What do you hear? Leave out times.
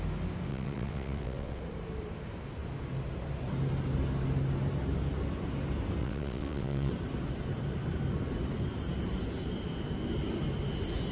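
BTS Skytrain metro train running on the rails with a steady rumble.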